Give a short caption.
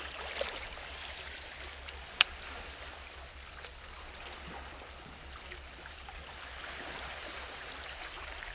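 Shoreline sea water lapping, a steady hiss over a low rumble of wind on the action-camera microphone.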